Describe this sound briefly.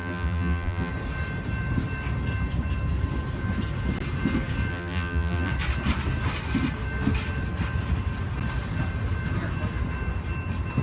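Passenger railcars rolling steadily past on the rails: a continuous low rumble of steel wheels, with scattered clicks and knocks as the trucks cross rail joints.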